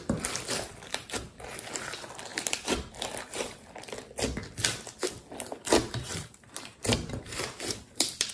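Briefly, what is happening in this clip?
Glossy slime with sequins and glitter mixed in being folded, squeezed and pulled by hand.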